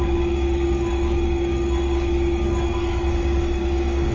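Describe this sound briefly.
Skyfire SVM-2 CNC vertical mill cutting an aluminum block.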